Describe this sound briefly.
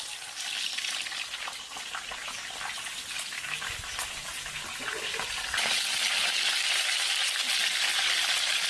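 Pieces of lamb sizzling as they fry in hot vegetable oil in a metal pan.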